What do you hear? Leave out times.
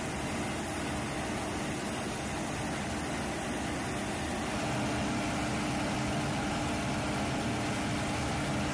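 Steady jet turbine noise from aircraft on an airfield ramp, with a high thin whine above the rush. The sound shifts abruptly a few times.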